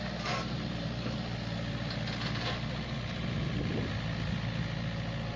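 Komatsu PC45 mini excavator's diesel engine running steadily as the machine swings and digs.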